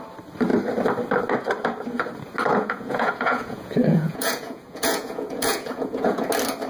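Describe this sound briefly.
Socket ratchet wrench clicking as it loosens a belt-cover bolt. Scattered small clicks and knocks of tool handling come first.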